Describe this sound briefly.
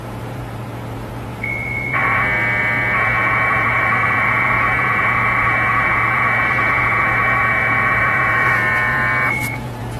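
Bell 202 AFSK modem tones from a Parallax Propeller P8X32A emulator.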